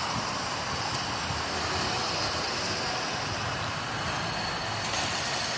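Steady background rumble of distant traffic and rail activity, with no distinct events. A brief thin high-pitched squeal sounds near the end.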